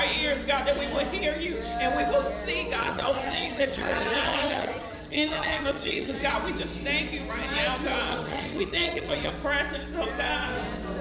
Covenant Worship Center 2622 San Pablo Ave, Berkeley, CA, USA - Prayer
This was recorded during the New Year's service for 2017~! Before the service began there was a lengthy prayer session. This was so long before the actual beginning of the event that not many people were there. I was seated in the front of the Church recording with binaural microphones.
31 December